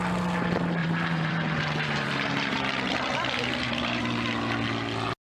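Messerschmitt Bf 108 Taifun's piston engine and propeller running loud as the aircraft rolls along the runway, the engine note dropping slightly in pitch over the first few seconds. The sound cuts off suddenly a little after five seconds.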